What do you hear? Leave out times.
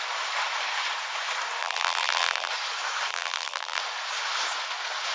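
Water splashing and sloshing as African bush elephants bathe and wallow in a muddy waterhole, a steady wash of noise with many small clicks and knocks through it.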